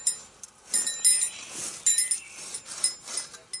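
Steel folding-saw blades clinking together and ringing, a string of short, bright metallic clinks as two saws are handled side by side.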